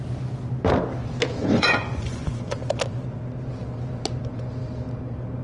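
A stand-mixer bowl being knocked loose from its base and lifted off, with sharp knocks and one louder ringing clink about one and a half seconds in. Then faint ticks as a spatula scrapes the pound-cake batter out of the bowl into a glass loaf pan.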